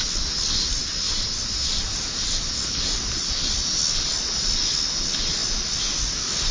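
Steady high-pitched drone of summer insects, with a low uneven rumble on the microphone underneath.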